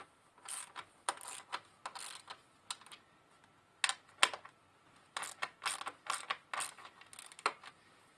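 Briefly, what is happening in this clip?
Metal clicks, short rattles and scrapes as an antenna mast and its black mounting bracket hardware are handled and adjusted by hand, in irregular bursts.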